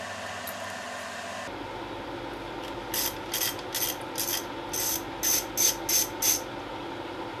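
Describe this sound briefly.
Small hand ratchet clicking as it unscrews pit-bike engine mounting bolts.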